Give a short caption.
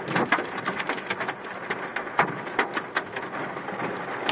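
Hail mixed with rain hitting the car's roof and windshield, heard from inside the cabin as a dense, continuous patter of sharp hits.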